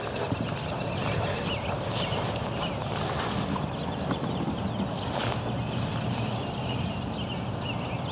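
Outdoor ambience of many small birds chirping in quick, repeated short notes over a steady low background rumble.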